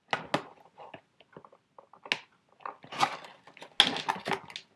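Cardboard toy box being handled and pried open by hand: irregular scrapes, taps and crackles of the packaging, busiest and loudest about three and a half seconds in.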